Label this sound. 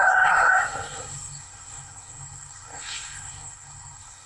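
rooster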